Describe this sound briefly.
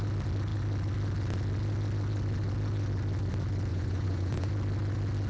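The recording car's own engine and exhaust running loud and steady while driving, heard from inside the car as a low, even drone, the loud sound slightly distorting the recording.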